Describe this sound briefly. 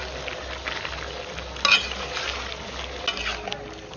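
Chicken curry with potatoes sizzling in hot spiced oil as it is dry-fried (kosha), while a flat metal spatula scrapes and turns it in the pan. Several louder scrapes of the spatula against the pan stand out.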